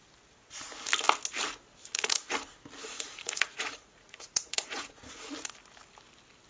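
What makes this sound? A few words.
slime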